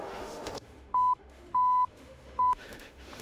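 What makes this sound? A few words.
shotgun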